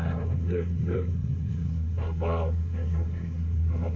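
Turbo buggy's engine idling steadily, with voices over it.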